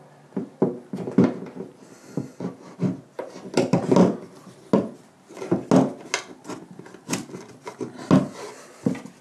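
Bamboo wall shelf knocking and scraping against the wall as its built-in brackets are worked onto protruding screw heads: a string of irregular wooden knocks and rubs, the sharpest about three and a half and five and a half seconds in.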